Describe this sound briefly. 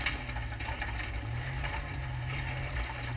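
Can-Am Maverick X3 side-by-side's turbocharged three-cylinder engine being driven hard round a dirt track, its pitch rising and falling over and over as the throttle is opened and let off.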